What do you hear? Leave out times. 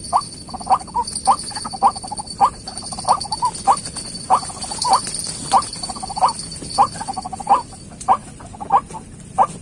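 White-breasted waterhens calling.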